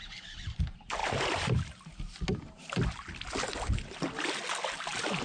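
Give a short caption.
A hooked fish thrashing and splashing at the surface beside the boat as it is brought to the landing net, with a string of sharp knocks against the boat.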